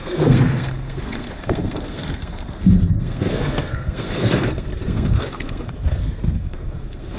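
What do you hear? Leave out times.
Plastic bags and wrap crinkling and cardboard boxes scraping as gloved hands rummage through bagged produce, with an indistinct voice now and then.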